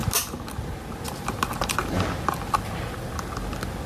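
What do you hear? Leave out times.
Handling sounds at a desk: the pages of a thick book being flipped and things being set down, heard as scattered sharp clicks, light crinkles and a few soft thumps.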